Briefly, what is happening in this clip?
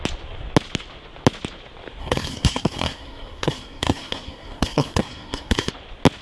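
Aerial fireworks display.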